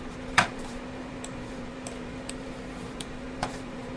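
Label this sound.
computer mouse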